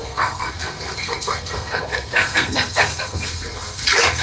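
A lamb sucking milk from a feeding bottle's teat: a run of quick, soft sucks and slurps, several a second, louder near the end.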